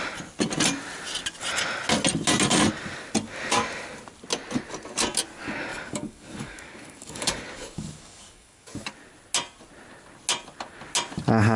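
Irregular sharp clicks and knocks, about a dozen, from a portable butane cassette stove being handled: the gas canister and its locking lever worked by hand.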